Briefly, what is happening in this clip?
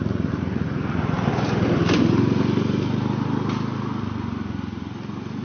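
A motor vehicle going past.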